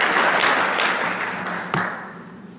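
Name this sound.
audience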